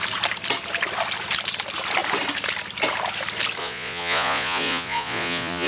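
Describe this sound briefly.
Water splashing and sloshing as hands wash pieces of raw goose meat in a steel pot of water, rubbing and swishing them about with irregular splashes and trickles.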